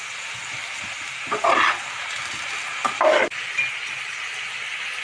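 Squash and string beans sizzling in a frying pan with a steady hiss, broken by two louder scrapes of stirring about one and a half and three seconds in.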